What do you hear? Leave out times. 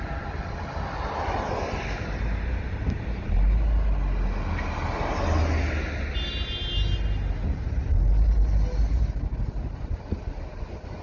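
Road traffic with a heavy low rumble.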